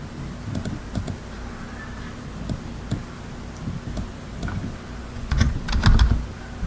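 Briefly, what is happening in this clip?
Scattered light clicks and taps of sleeved trading cards being handled and set down on a table playmat.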